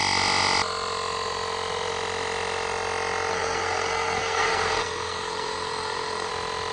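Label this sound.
air pump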